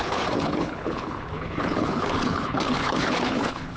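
Plastic crate of gear dragged across packed snow and ice, scraping and crunching irregularly, with footsteps in the snow.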